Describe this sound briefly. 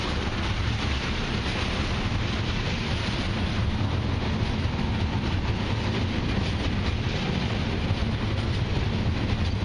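Loaded crude-oil tank cars of a freight train rolling past close by: a steady rumble and clatter of steel wheels on the rails.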